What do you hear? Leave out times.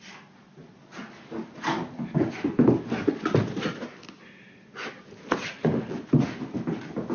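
A dog scuffling and scrabbling on carpet as it spins after its tail and tussles with a piece of fabric, in short irregular bursts with panting.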